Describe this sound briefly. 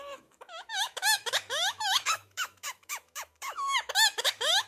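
Rose-ringed parakeet (Indian ringneck) talking.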